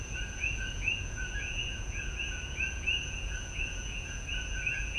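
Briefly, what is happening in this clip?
Rainforest ambience.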